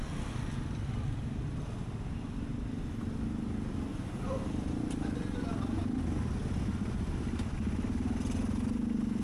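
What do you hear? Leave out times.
Busy street traffic.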